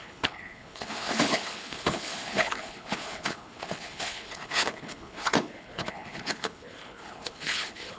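Cardboard packaging being handled: rustling and scraping of box flaps and an inner cardboard box, with a scattering of sharp taps and knocks, including a longer rustling stretch about a second in.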